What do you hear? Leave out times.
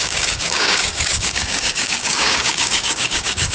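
Friction-fire drill.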